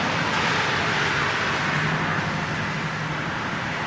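Steady road-traffic noise from cars driving past on the street, fading slightly through the middle.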